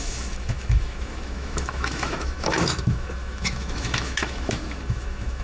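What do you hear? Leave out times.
Small clicks, taps and knocks of hand tools and the hair straightener's plastic casing being picked up and set down on a workbench mat during a search for screws.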